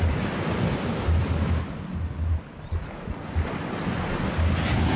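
Wind buffeting the microphone over the steady wash of surf on the shore, easing briefly about halfway through.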